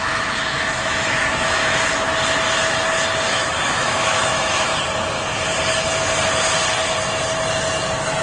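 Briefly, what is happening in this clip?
Embraer regional jet's turbofan engines running at taxi power: a steady rush of engine noise with a high, held whine.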